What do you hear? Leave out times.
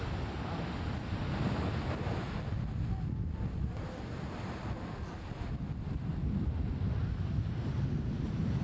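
Beehive Geyser in full eruption: a steady rushing roar of its water column jetting from the cone, with wind buffeting the microphone.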